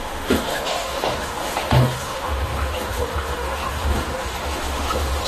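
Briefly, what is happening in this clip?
Flush water swirling and trickling in a clogged toilet bowl that will not drain.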